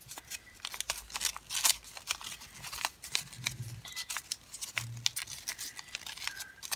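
Folded colour-paper origami units rustling and crinkling as they are slid and tucked into one another, with many small irregular crackles.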